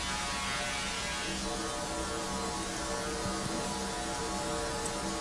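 Noise run through Ableton Live's Resonators device: a steady, hum-like drone of evenly spaced resonant overtones tuned to C2, over a hiss. The device's input notch filter is swept upward, and a dip in the hiss climbs from the low mids into the upper range.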